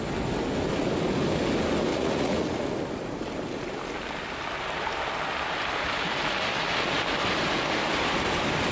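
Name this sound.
ocean waves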